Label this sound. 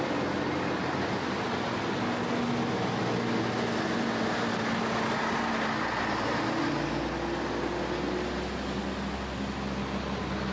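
truck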